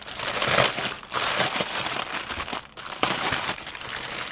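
Clear plastic wrap crinkling and rustling in irregular bursts as it is pulled and unrolled off a rolled diamond painting canvas, with a brief lull around three seconds in.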